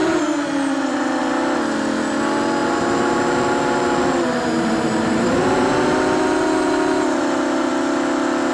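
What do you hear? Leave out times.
EMAX RS2206 2300KV brushless motor spinning a propeller in flight, a steady whine whose pitch sags and climbs with throttle.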